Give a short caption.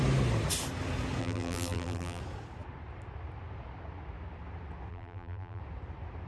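A flatbed tow truck's engine runs with a steady, loud hum close by.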